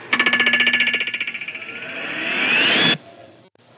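Car engine running with a rapid, even pulsing beat after a cold start. A whine rises in pitch over its last second, then the sound cuts off abruptly.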